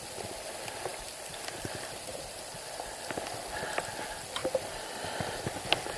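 Fishing reel being wound in against a small hooked fish: faint irregular ticks with light water sounds, and one sharp click near the end.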